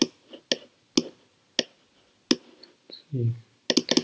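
Computer mouse clicking: about half a dozen sharp single clicks, spaced roughly half a second apart. A short low voiced sound comes shortly before the end.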